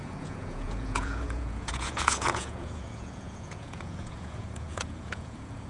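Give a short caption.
Scattered clicks and scrapes of someone climbing a metal lattice antenna tower onto a roof.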